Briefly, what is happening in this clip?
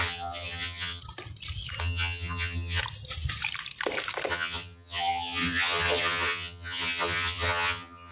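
Hands crumbling and squeezing a soaked block of sand and cement under water in a plastic tub: gritty crunching and crackling mixed with sloshing and dripping. It comes in irregular spurts with brief pauses.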